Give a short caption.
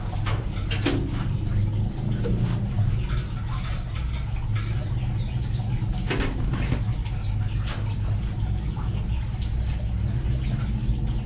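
Birds in an aviary chirping: many short, high, falling calls repeating throughout.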